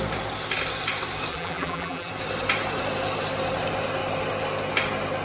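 Spiced masala sizzling steadily in a hot pot as boiled chickpeas and potato pieces are tipped into it, with a few soft taps, over the steady low hum of an induction cooktop.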